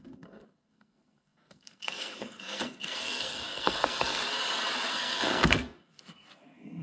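Power drill driving a screw into the side skirt to fasten it to the car, a steady whir for about four seconds that stops abruptly about five and a half seconds in.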